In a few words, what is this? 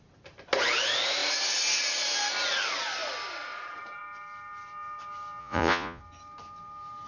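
miter saw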